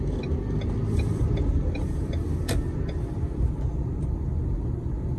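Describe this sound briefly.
Inside a moving car: steady low rumble of the engine and tyres on the road.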